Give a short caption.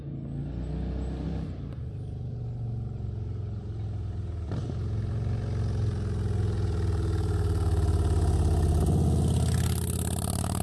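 Harley-Davidson Dyna Street Bob's V-twin engine running close up, loud and steady with its rapid firing pulses.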